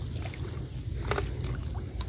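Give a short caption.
Lake water sloshing and lapping around a person wading waist-deep, with a few short sharp splashes.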